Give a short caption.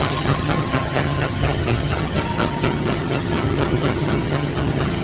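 Steam train 5917 on the move, heard from a carriage window: a steady hiss of steam over the rumble of the carriages on the rails.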